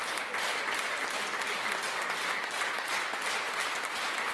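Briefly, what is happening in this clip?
Audience applauding.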